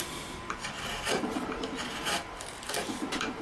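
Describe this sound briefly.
Hand-pushed carving gouge paring into white oak to scoop out a shallow hollow: irregular scraping strokes with a few sharper clicks as the edge cuts through the wood.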